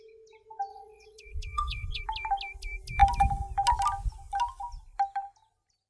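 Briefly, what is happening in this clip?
Bamboo wind chime (Nalulu) swaying.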